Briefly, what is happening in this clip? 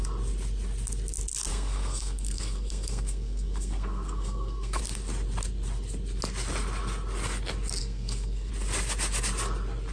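Handling noise of a plastic fashion doll being undressed: its cloth dress rustling and crinkling against fingers, with scattered small clicks and scrapes, over a steady low hum.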